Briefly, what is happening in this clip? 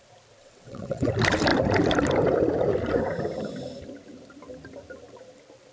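Scuba diver breathing out through a regulator, heard underwater.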